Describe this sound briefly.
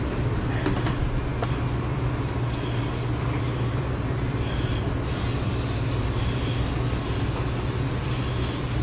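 A steady low mechanical hum.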